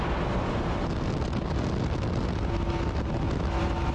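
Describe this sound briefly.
Jet boat's jet-ski engine under way, with the rush of water.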